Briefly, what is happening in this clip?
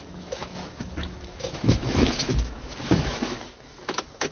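Handling noise from someone moving about inside a truck cab.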